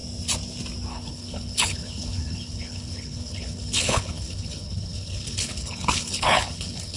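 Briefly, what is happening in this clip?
A large dog lunging and biting at the water stream from a garden hose, making short barks and noises at irregular intervals.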